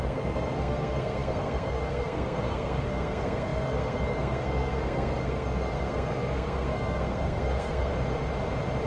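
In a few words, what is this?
turboprop engine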